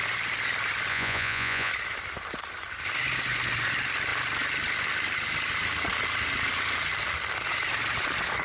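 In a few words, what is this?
vehicle engine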